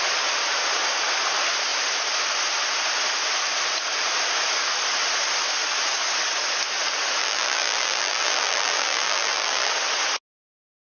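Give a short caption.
Steady rush of water in a rocky mountain stream.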